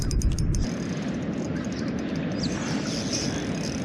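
Wind rumbling on the microphone for about the first second, then a steady low rush of wind and water.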